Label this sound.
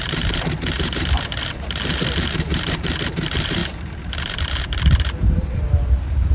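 camera shutter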